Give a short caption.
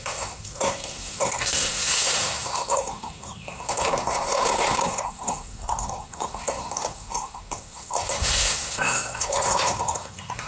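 Handling noises of a die-cast Scania 4-series container truck model: the plastic container is fitted onto the trailer frame and the model is moved about, giving scattered clicks, taps and small rattles.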